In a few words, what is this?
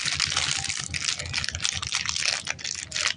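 candy wrapper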